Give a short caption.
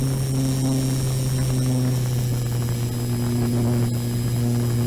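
Electric motor and propeller of an RC motor glider running under power in a climb, heard from a camera on the nose. It is a steady loud drone with a high thin whine above it that slowly falls in pitch.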